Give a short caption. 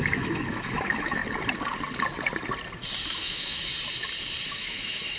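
Scuba breathing through a regulator underwater.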